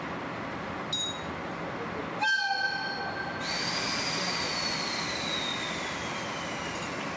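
Standing DD51 diesel and C58 steam locomotive pair: a click about half a second in, then a short locomotive horn blast of about a second a little later. It is followed by a long hiss whose whistling tone slowly falls in pitch.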